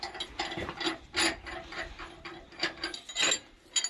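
Irregular metallic clicking and clanking of a hand-worked mechanism at the base of a recovery truck's boom, with two louder clacks about one and a half and three and a half seconds in.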